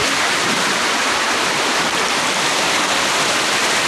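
Sea surf washing onto a sandy beach: a steady, even rush of noise.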